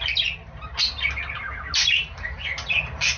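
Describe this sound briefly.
Budgerigar warbling chatter: a fast, unbroken run of short chirping notes mixed with many sharp clicks.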